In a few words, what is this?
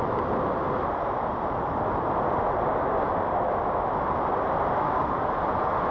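wind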